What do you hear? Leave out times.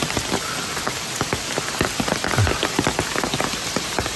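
Rain falling in woodland: a steady hiss with many sharp drops striking close by at irregular moments.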